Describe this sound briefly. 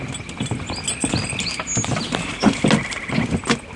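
Footsteps thudding irregularly on a wooden boardwalk, with a high trilling call repeated several times.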